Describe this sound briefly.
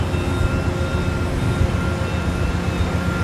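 Horn of a departing VIA Rail GE P42DC diesel locomotive sounding the grade-crossing signal: long, long, short, long.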